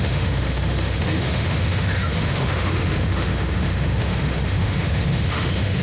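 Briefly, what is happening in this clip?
A moving bus heard from inside: the engine's steady drone and road noise, with horn toots.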